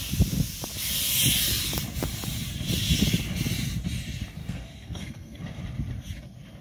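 Steam hissing from the 1916 Decauville narrow-gauge steam locomotive No. 1652 as it runs round its train, in three bursts of about a second each, over a low rumble.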